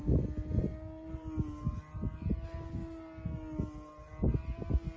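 F2B control-line aerobatic model airplane's motor and propeller droning steadily, the pitch drifting slightly up and down as the plane circles the pilot. Irregular thumps of gusting wind buffet the microphone, the loudest about four and a half seconds in.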